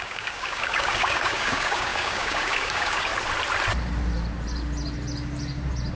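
Shallow stream running and babbling over rocks. About three and a half seconds in, it cuts to a different ambience: a low, steady hum with a run of short, high chirps.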